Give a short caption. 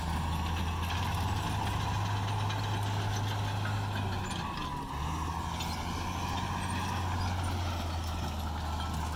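Bulldozer's heavy diesel engine working.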